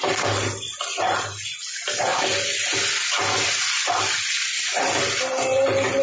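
Beef tripe sizzling in hot oil and spice paste in a wok, with a metal spatula stirring and scraping through it in strokes about twice a second.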